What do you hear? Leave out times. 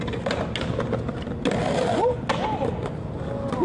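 A skateboard on concrete: sharp clacks and impacts of the board popping and landing.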